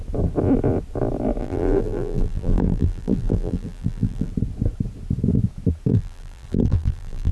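Muffled underwater sound picked up through a submerged camera's waterproof housing: a steady low rumble of moving water with many scattered sharp clicks and knocks, and a brief denser muffled rushing about half a second in.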